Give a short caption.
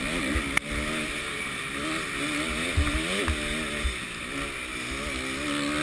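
Motocross bike engine revving hard and dropping back again and again as the rider accelerates, shifts and slows for corners, with wind rushing over the helmet-mounted microphone.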